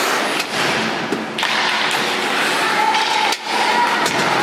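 Ice hockey play in an echoing rink: several sharp knocks of sticks and puck against ice and boards, over a constant wash of spectators' voices.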